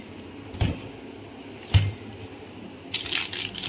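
Two soft knocks as a plastic jar is handled and set down on a table, then plastic packets crinkling as they are picked up.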